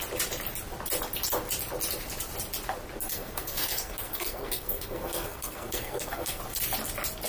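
Children chewing and smacking their lips while eating french fries: many quick, irregular wet clicks.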